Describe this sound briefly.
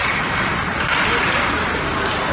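Ice hockey play on an indoor rink: a steady wash of skate blades on ice and indistinct voices, broken by several sharp clacks of sticks on the puck at uneven intervals.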